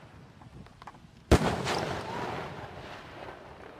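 Aerial shells from a consumer fireworks cake bursting overhead: one loud bang about one and a half seconds in, echoing and rolling away over the next couple of seconds.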